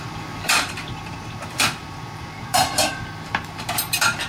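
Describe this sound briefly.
Glass lid on a pan of simmering oats ticking and tapping against the rim, about eight irregular sharp clicks.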